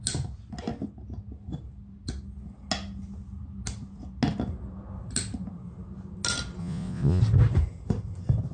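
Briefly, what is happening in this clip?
Diagonal cutters working at the rubber valve stem of a riding-mower inner tube in a steel rim, making a series of sharp, irregular metal clicks and snips.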